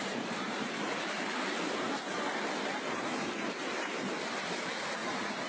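Steady rushing noise of liquefied mud and water flowing across the ground during earthquake-triggered liquefaction.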